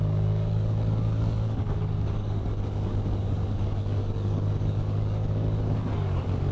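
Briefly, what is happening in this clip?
Ducati Monster's L-twin engine pulling under acceleration.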